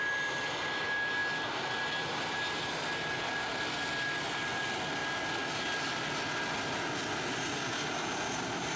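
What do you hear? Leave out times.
Airbus A319 airliner's twin jet engines at take-off power through the take-off roll and lift-off, loud and steady.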